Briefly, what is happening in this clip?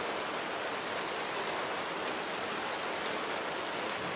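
Steady rain falling.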